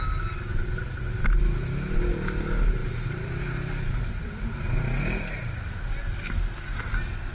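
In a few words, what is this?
UTV engine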